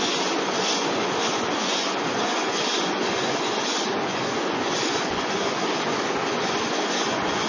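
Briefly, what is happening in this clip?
Ceiling-mounted pulley clothes-drying rack being lowered on its cord.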